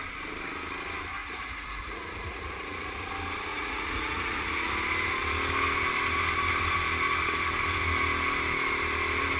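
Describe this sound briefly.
Rental kart engine running hard at racing speed.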